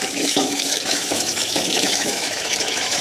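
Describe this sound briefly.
A stream of water pouring and splashing into a stainless steel bowl of potatoes being washed, running steadily with a few light knocks.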